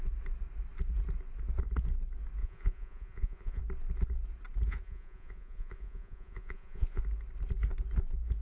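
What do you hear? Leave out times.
Wind rumbling on a GoPro's microphone during a fast mountain-bike descent on a dirt trail, with the bike's frame and parts rattling and clicking over rough ground. A faint steady hum runs underneath.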